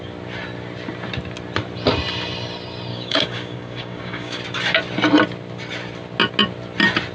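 A few sharp clicks and knocks over a steady low hum. The loudest click comes about three seconds in, and three come in quick succession near the end.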